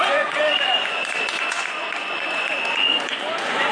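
Crowd chatter echoing in a large hall, with a steady high-pitched tone held for about two and a half seconds from just under a second in, and a scatter of sharp clicks or claps while it sounds.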